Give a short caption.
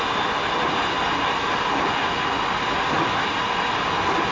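Running sound inside a JR East 209 series 3000-subseries electric train car (MoHa 208-3002), on the move between stations: a steady rumble of wheels on rail with regular clicks at rail joints and a faint steady whine.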